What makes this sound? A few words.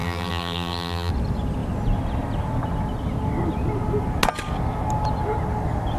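air rifle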